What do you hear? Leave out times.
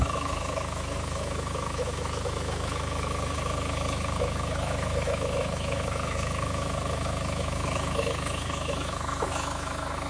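Engine of a walk-behind crop reaper running steadily under load while its reciprocating cutter bar and conveyor cut through a standing crop.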